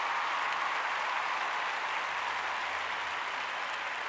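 Steady, even rushing noise, much like applause, that starts abruptly and holds with a faint low hum beneath it.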